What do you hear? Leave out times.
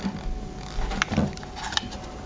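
Scattered small metal clicks and scrapes of a Zorki-C rangefinder camera being handled: turned over on a table, with its bottom plate unlocked and lifted off.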